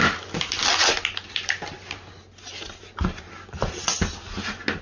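Cardboard of a Priority Mail flat-rate box being torn open and rustled by hand, in irregular bursts with a quieter pause in the middle.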